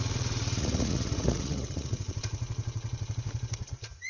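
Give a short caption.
Quad bike engine running steadily.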